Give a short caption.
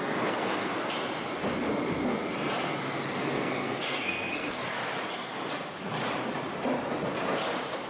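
Steel roof-tile roll forming machine running: a steady mechanical clatter from the roller stands and drive, broken by frequent, irregular sharp metallic clanks.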